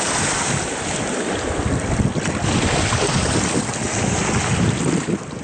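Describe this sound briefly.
Strong gusty wind buffeting the microphone, with river waves lapping and washing onto a stony shore.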